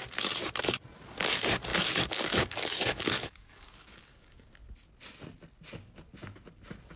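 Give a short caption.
Hands pressing and poking glossy slime, giving runs of sharp popping and crackling as trapped air bursts under the fingers.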